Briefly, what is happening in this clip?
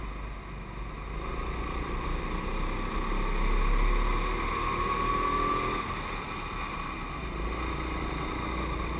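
Racing go-kart heard from on board at speed.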